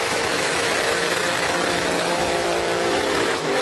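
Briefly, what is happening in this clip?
Pickup truck engine held at high revs during a burnout, its pitch rising and falling again and again as the throttle is worked. The rear tyres spin against the pavement with a steady, loud rushing noise under the engine.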